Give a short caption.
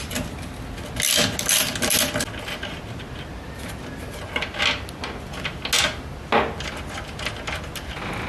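Hand tools working on bolts: a wrench and socket ratchet clinking and clacking against metal, with quick runs of ratchet clicks and scattered sharp knocks as metal parts are handled.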